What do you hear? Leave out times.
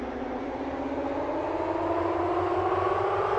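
A rising suspense riser: a droning, pitched tone that glides steadily upward and grows louder.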